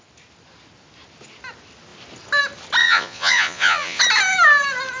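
Screaming rooster squeeze toy squawking as a corgi bites it: a few short squawks from about halfway in, then a longer squawk that falls in pitch near the end.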